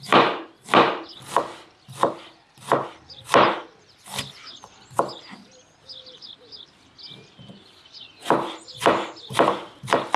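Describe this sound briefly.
Knife slicing an onion on a plastic cutting board.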